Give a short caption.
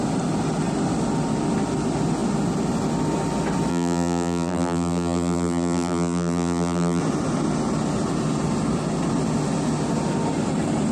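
Diesel engines of JCB 3DX backhoe loaders running steadily under load while digging, with a few faint knocks.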